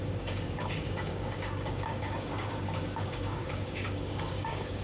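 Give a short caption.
Kitchen handling sounds: scattered clinks and knocks of ingredients and utensils against a steel grinder jar, a plate and a steel pot, over a steady low hum.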